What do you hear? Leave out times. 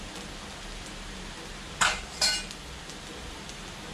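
Rice frying in a steel wok-style pan, sizzling steadily. A metal spatula scrapes and stirs against the pan in short, irregular strokes.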